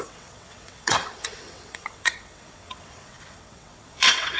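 A few light, separate clicks and taps of kitchen items being handled, with a louder knock and a brief rustle near the end.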